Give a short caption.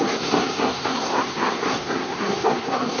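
Young Beauceron dogs panting as they play, over a steady noisy background.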